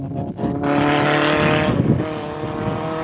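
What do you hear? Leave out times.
Small saloon race car's engine running hard at high revs on a hill climb.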